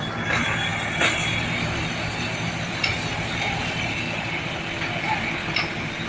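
Construction-site ambience: a steady low machine hum, with a few faint sharp clinks scattered through it.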